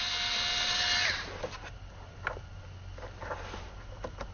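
Cordless screwdriver motor whirring steadily for about a second and a half as it backs a screw out of the plastic steering column shroud, then winding down and stopping. A few light clicks follow.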